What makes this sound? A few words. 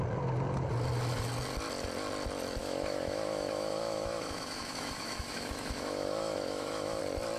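bicycle engine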